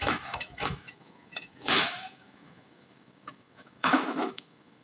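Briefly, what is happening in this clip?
Knife chopping tomato on a cutting board: about ten irregular knocks of the blade striking the board, some in quick runs.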